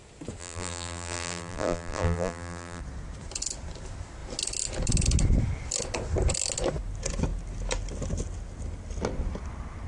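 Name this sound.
spray gun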